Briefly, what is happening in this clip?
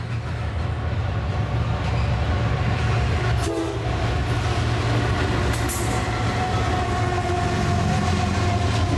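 A 2-8-2 Mikado steam locomotive working past with a rhythmic pulse of exhaust and running gear.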